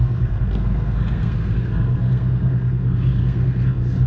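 Outboard motor of a centre console fishing boat running steadily, a constant low hum with a haze of noise over it.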